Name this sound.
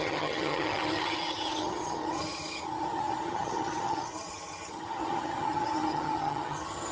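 drill spindle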